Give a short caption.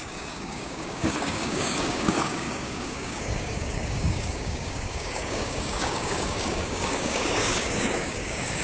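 Sea waves washing and splashing against shoreline boulders, surging in several swells.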